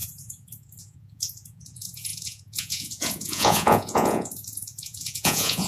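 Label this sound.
stirring pan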